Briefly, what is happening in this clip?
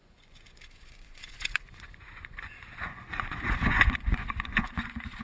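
Handling noise from the camera being picked up and moved about.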